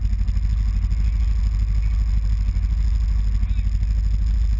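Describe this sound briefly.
Kawasaki Teryx side-by-side's V-twin engine idling steadily with the vehicle at a standstill, a constant low rumble with no revving.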